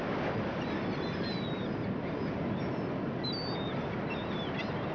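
Small birds chirping and whistling in short high calls over a steady rushing background noise.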